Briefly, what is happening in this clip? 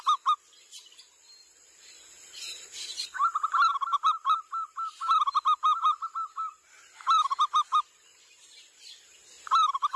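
Local zebra dove (perkutut) cooing.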